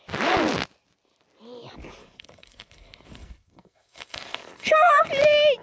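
A child's high-pitched play voice making wordless sounds: a loud breathy burst right at the start and a drawn-out, wavering sung-like sound near the end. In between there is faint handling noise.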